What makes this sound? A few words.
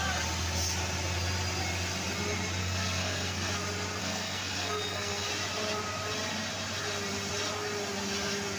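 siren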